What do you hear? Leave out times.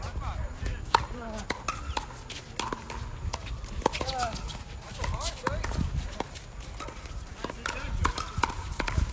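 Pickleball paddles hitting a hollow plastic ball: sharp pops scattered irregularly, from the near court and the courts around it, over the chatter of players' voices and a low rumble.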